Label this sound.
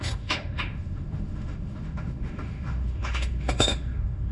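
ratchet wrench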